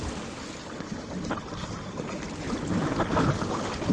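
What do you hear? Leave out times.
Wind buffeting the microphone, swelling and fading in gusts, over the rush and splash of sea water around a paddled surfski.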